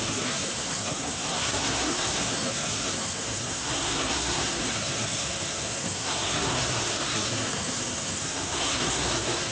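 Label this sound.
rowing machine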